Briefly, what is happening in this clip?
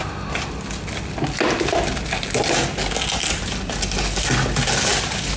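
Clear plastic shrink-wrap being peeled off an instant-noodle cup, crinkling and tearing in irregular bursts.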